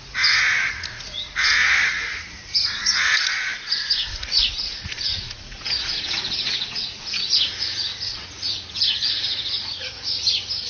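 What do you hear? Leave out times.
Two dogs play-fighting.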